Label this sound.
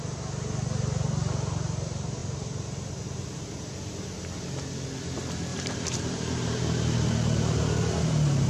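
vehicle engine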